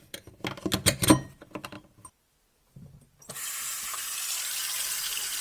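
Metal basket strainer clicking and rattling as it is seated in a stainless steel sink drain. About three seconds in, the tap is turned on and water runs steadily into the stainless sink.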